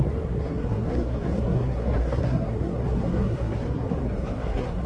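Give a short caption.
Tram running along its track, heard from on board: a steady low rumble of steel wheels on the rails, with scattered clicks and clunks from the wheels here and there.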